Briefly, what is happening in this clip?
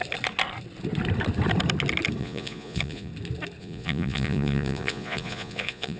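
Scuba diver's exhaled breath bubbling out of the regulator, heard underwater through the camera housing.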